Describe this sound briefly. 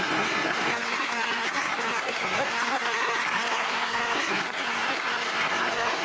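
Steady, dense applause from a theatre audience.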